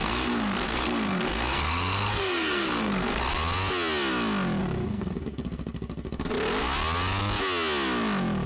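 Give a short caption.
Kawasaki Ninja 300's parallel-twin engine, very loud through a straight pipe with the muffler removed, revved in repeated quick throttle blips.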